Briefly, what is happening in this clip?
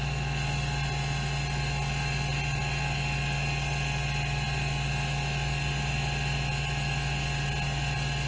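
Rodime RO252 10 MB MFM hard drive under a track-to-track seek test: its stepper-driven swing-arm head actuator buzzes steadily as it steps from track to track, over the steady whine of the 3600 rpm spindle.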